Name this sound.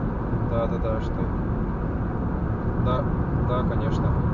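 car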